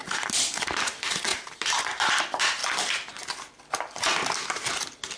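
Clear plastic blister pack crinkling and crackling in irregular bursts as hands pry and peel it open.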